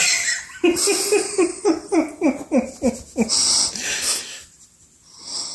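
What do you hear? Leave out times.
A person laughing: a sharp breath.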